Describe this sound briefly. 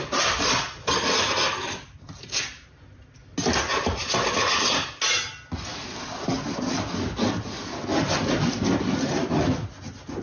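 A small metal hand scraper dragged back and forth over painted, water-damaged drywall: a rasping scrape in repeated strokes with several short pauses. It is a test by ear, where the scrape sounds hollow over areas in which paint and drywall paper have lifted.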